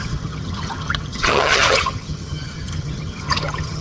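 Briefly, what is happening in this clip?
Creek water trickling.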